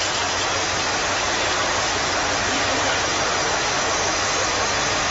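A mobile crane truck's diesel engine running steadily: a loud, even engine noise with no changes.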